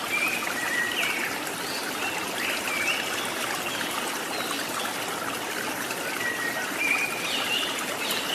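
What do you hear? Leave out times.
Steady sound of flowing water, like a stream, with short high chirps here and there.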